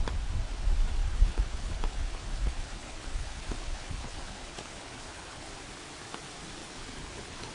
The first spring Dejvice storm
The spring storm in Dejvice, recorded in the Cafe Kabinet.
Kabinet is beautiful cafe in quit place in the heart of Dejvice. It is even calmer thanks to construction works in the street. So cars can drive through from one side. During the conversation about events in Institut of Intermedia in ČVUT, which is pretty close from there, the storm came very quickly with strong rain.
26 May 2011, ~09:00